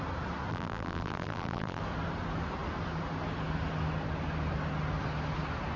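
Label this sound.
road traffic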